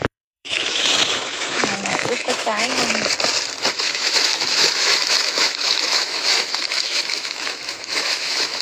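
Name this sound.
dry leaves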